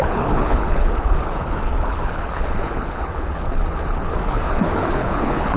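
Wind rumbling steadily on the microphone, with a couple of faint clicks from a screwdriver working the screw of a small plastic terminal block.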